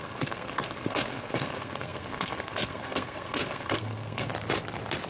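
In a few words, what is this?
hatchet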